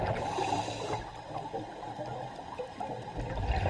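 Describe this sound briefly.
Scuba diver breathing through a regulator underwater.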